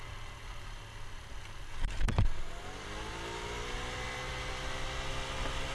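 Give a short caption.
Motor scooter engine under way with heavy wind rushing over the microphone.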